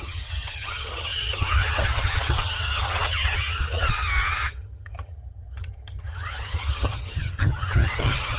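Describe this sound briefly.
Small electric drive motors of a double-sided stunt remote-control car whining as it drives, in two runs.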